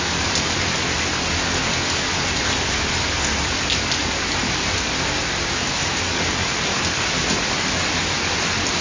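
Heavy rain pouring steadily onto a wet paved street, a dense even hiss with the odd sharper tick of a single drop.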